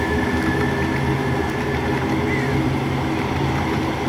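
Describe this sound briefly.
Dubbed-in sound of a full-size diesel locomotive engine running steadily with a low drone.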